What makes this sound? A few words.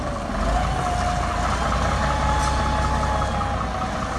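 bus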